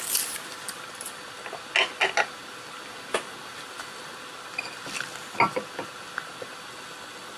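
Light clicks and knocks from a white ceramic plate handled with gloved hands, over a faint steady hiss. The loudest is a quick run of three sharp clicks a little over one and a half seconds in, with a smaller cluster about five and a half seconds in.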